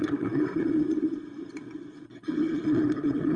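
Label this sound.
rain and wind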